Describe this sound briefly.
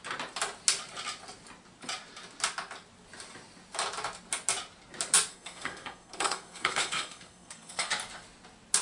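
Irregular clicks, taps and clatter of a new plastic Fluidmaster toilet flush valve and its O-ring being handled and fitted together. The sounds come in scattered bunches.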